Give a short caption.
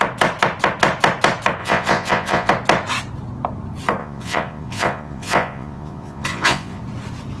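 Chef's knife slicing a halved brown onion on a plastic cutting board.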